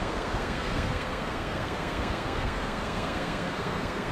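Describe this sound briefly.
Water pouring over a concrete spillway weir and churning below it, a steady loud rushing.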